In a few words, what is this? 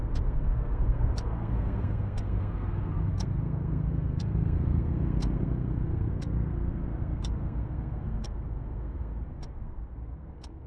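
clock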